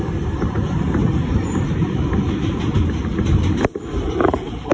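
Subway train running at speed, heard from inside the car: a steady low rumble of wheels on the rails, broken about four seconds in by a brief dip and a few sharp clacks.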